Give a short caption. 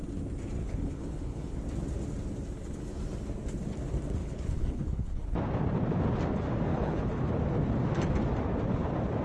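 Wind buffeting the camera microphone over the rush of sea water along a sailboat's hull under sail: a steady, loud, rumbling noise.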